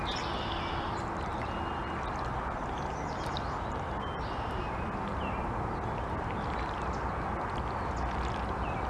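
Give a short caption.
Small river waves lapping and splashing at the bank.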